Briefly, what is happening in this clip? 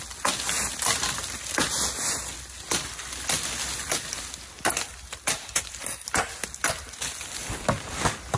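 Gränsfors Bruk mini hatchet chopping into a thin standing sapling.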